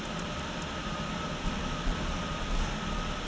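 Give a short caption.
Tatra KT8D5 articulated tram running along the track, heard from inside the passenger saloon: a steady rumble of wheels on rails under a steady high whine.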